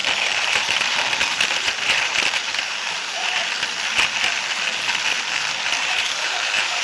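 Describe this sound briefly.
Toy train running on plastic track with a camera riding on it: a steady, loud whirr and rapid rattle of the small motor, gears and wheels.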